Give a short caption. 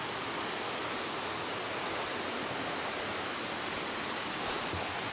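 Steady rush of a low waterfall spilling into a large pool.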